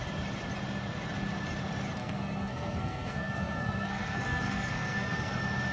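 Tractor engine running steadily under load, driving a power harrow and seed drill combination as its tines work the soil, with a steady high whine over the machinery noise.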